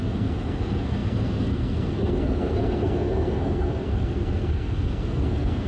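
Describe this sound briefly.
Automatic car wash working over the car, heard from inside the cabin: its brushes and water spray make a loud, steady wash of noise on the body and windows.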